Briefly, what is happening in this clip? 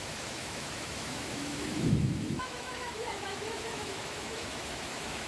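Heavy rain pouring steadily onto a yard, leaves and roofs. Two low rolls of thunder come through it.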